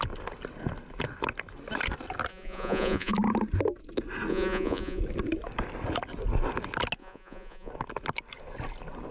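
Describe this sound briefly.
Sea water sloshing and splashing around a camera bobbing half-submerged at the surface, with many short splashes and knocks as waves slap the housing.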